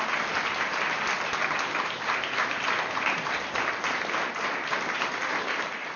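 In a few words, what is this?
applause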